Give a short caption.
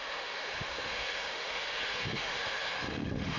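Bombardier TRAXX electric locomotive hauling a train of ICR passenger coaches going past.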